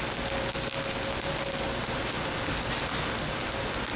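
Crisp golden crust of a baked black-sesame bread roll crackling as hands tear it apart: scattered faint crackles.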